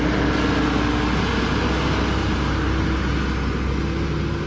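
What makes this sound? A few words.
skid steer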